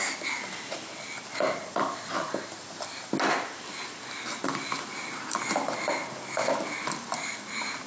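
Light knocks and taps of toy blocks being handled and set down on a hardwood floor, a scattering of them, the loudest a little under three and a half seconds in.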